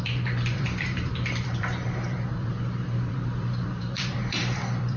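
Light clicks and taps from a plastic acrylic-paint bottle and a ceramic planter being handled on a tabletop, with two sharper clicks about four seconds in, over a steady low hum.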